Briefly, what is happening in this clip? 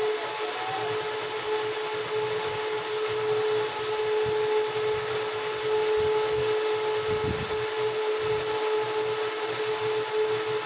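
A machine running steadily: an even whirring noise with a constant mid-pitched hum.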